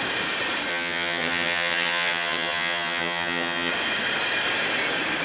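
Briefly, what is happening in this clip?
Freight cars of a passing train rolling by at close range: a steady, loud rumble of steel wheels on rail, with a faint high wheel squeal running through it.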